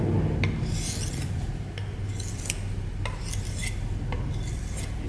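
Hand-held sharpening stone stroked along a steel knife blade: about four short scraping strokes, several with a light click as stone meets blade.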